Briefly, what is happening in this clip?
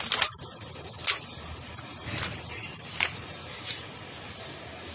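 Hand pulling grass and weeds from a crack at a railing's base.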